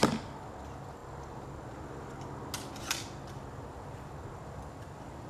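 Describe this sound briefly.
An 80 lb pistol crossbow shot.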